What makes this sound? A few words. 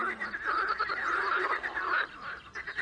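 frog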